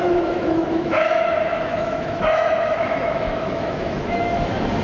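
A dog howling in long, steady-pitched cries, with a new cry starting about a second in and another a little before halfway through.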